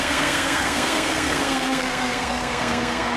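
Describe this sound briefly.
Drag-racing motorcycles, a supercharged nitro Top Fuel bike and a nitrous bike, launching at full throttle with a sudden loud blast of engine noise and running hard down the strip.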